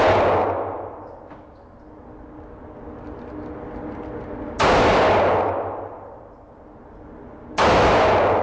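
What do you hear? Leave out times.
Eight 9mm pistol shots from a Springfield Armory XD-E 3.3, fired at a slow, deliberate pace.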